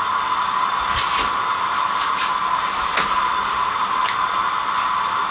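A few light crinkling taps and rustles as thin samosa pastry sheets are handled and folded into cones, over a steady background hiss.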